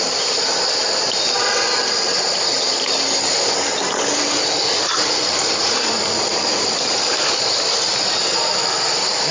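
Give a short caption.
Forest insects keep up a steady high-pitched drone, with scattered brief clicks and short high chirps over it.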